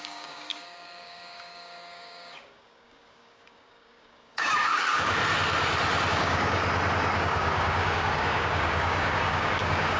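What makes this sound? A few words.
motorcycle engine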